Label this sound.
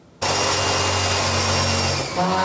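power tool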